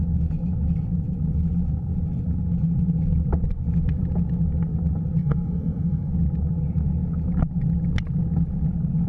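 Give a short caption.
Steady low rumble of wind and road vibration on a camera mounted on a moving bicycle, with scattered sharp clicks and knocks from bumps in the path.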